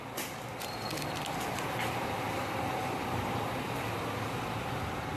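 Wire shopping cart rolling, its wheels and basket rattling steadily over the floor and pavement, with a few sharp clicks.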